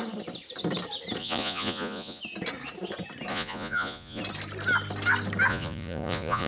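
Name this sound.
cow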